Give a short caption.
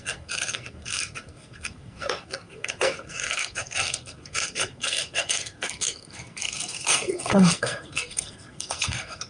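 Scissors cutting through thin plastic from a PET bottle: quiet, irregular snips and scratchy rasping of the plastic, coming in short runs with pauses between.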